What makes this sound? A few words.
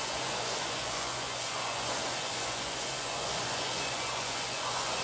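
rowing machine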